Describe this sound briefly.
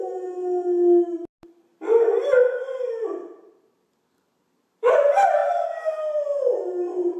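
Rhodesian Ridgeback howling.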